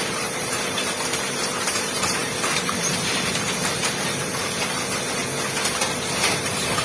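A steady low hum with faint rustling and scattered light clicks of paper being handled at a desk.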